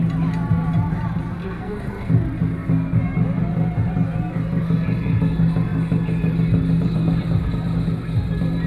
Xinmin Rd., 宜蘭市東門里 - Festival
Festival, Traffic Sound, At the roadside
Sony PCM D50+ Soundman OKM II